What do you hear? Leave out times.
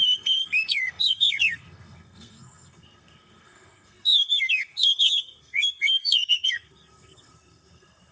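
Oriental magpie-robin singing.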